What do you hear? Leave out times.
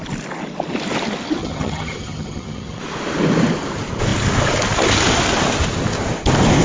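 Ocean surf washing on a beach, with wind buffeting the microphone.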